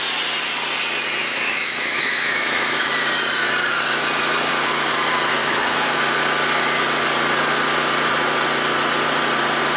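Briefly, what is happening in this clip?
Yamaha EF2800i inverter generator's overhead-valve engine running steadily under light load.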